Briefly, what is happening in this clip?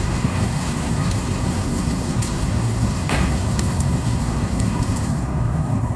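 Butter and an egg frying in a ceramic frying pan: a steady sizzle with occasional clicks and scrapes from a silicone spatula.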